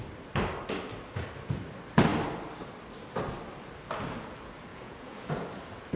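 A run of about ten heavy thuds and knocks at uneven intervals, the loudest a little over two seconds in, each with a short ring of the hall after it.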